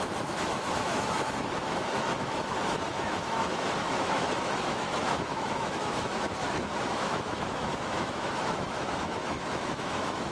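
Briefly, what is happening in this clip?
TU7A narrow-gauge diesel locomotive under way, heard from its cab: the V12 diesel engine running steadily, mixed with the wheels running on the track and a faint steady whine.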